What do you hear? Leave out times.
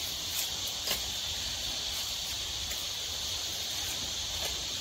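Steady high-pitched chorus of insects in the woods, a continuous even buzz.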